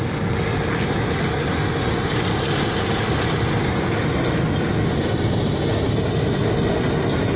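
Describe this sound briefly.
Claas Lexion 770 TT tracked combine harvesting soybeans through a Geringhoff TruFlex Razor draper header: a steady engine and threshing drone with a steady whine, growing louder as the machine comes closer.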